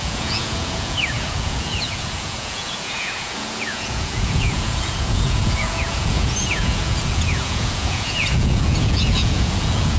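Birds calling with many short, falling chirps, over a low rumble of wind on the microphone that comes in about three and a half seconds in; a single sharp click near the end.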